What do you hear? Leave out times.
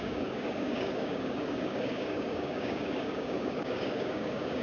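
Gear hobbing machine running, its hob cutting helical teeth into a steel pinion shaft.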